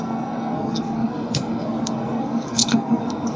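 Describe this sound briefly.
Small, irregular metallic clicks and ticks of a lock pick and tension wrench working the pin tumblers of a brass deadbolt cylinder as the pins are lifted and set.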